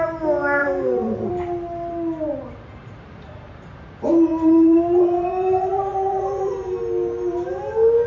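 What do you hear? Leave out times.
Alaskan Malamute howling: three long, wavering howls that bend up and down in pitch, separated by short pauses.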